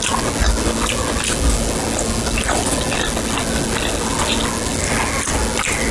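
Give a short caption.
A person chewing and eating rice and curry by hand, close to the microphone: wet smacking mouth sounds with many short sharp clicks throughout.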